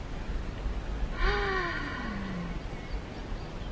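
A single breathy vocal sound, like a sigh, falling steadily in pitch over about a second, starting about one and a half seconds in. Faint bird chirps and low wind rumble in the background.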